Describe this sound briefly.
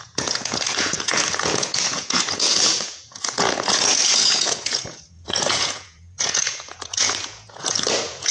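A resin scale model of a Honda Civic Type R being crushed under a sneaker on a concrete floor, brittle resin cracking and crunching.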